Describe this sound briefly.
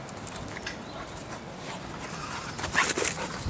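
A spaniel searching nose-down, sniffing and stepping about on grass.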